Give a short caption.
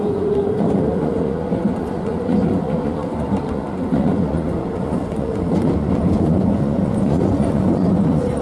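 Keisei Oshiage Line train running on elevated track, heard from inside the car.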